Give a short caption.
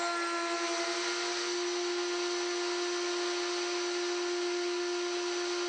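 Porter-Cable router motor in a router table running at full speed with a steady high whine.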